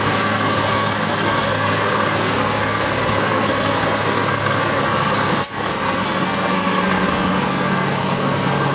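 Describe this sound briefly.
Heavy diesel semi-truck engine idling steadily, with a steady whine above the engine note.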